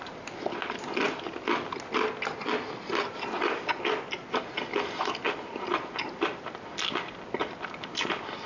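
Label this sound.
chewing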